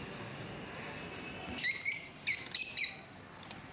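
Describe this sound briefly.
Lovebirds chirping in short shrill clusters.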